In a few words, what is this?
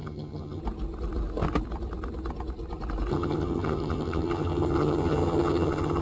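outboard motor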